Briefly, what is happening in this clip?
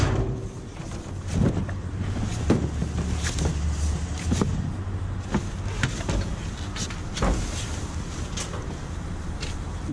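Rummaging in a dumpster: cardboard boxes and other junk scraping, rustling and knocking as they are lifted and shifted, with many short thumps and clatters. A steady low rumble runs underneath.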